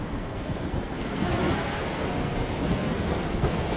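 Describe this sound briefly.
Sea surf washing against a rocky shore, mixed with wind buffeting the microphone.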